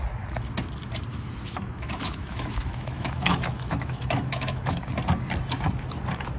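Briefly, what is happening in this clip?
Hydraulic floor jack being worked under the front of a car: irregular metallic clicks and clanks from the jack and its handle.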